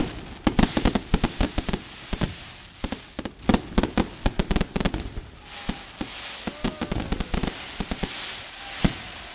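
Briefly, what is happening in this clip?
Display fireworks going off.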